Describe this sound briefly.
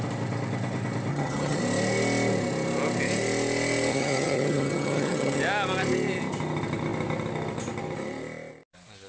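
Motorcycle engine running under the rider, its pitch rising and falling as the loaded cargo trike pulls away.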